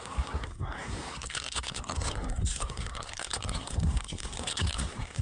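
Plastic snack wrapper being torn open and crinkled in the hands, an irregular crackling.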